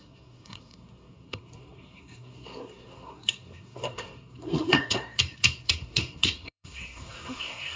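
Sharp clicks and clinks of glass being tapped, sparse at first and then about five a second from the middle, stopping abruptly near the end.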